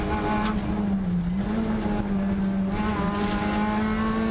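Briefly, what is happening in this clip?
Rally car engine running hard at high revs, heard from inside the cabin.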